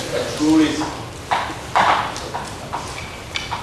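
Chalk tapping and scraping on a blackboard in a handful of short, sharp strokes, the loudest about two seconds in, with indistinct voices murmuring in the background.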